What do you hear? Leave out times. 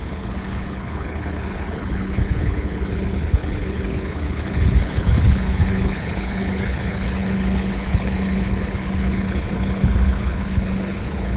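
Audi A5 Cabriolet's turbocharged four-cylinder engine idling with a steady hum, and a few low thumps on the microphone.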